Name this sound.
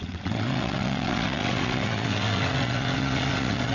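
ATV engine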